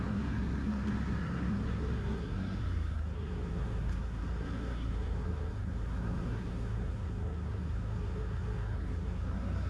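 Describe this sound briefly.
ATV engine running steadily at low revs while the machine is ridden, a continuous low drone.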